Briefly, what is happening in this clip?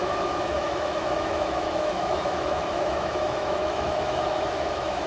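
Inside a heritage Sydney S set double-deck electric train pulling out.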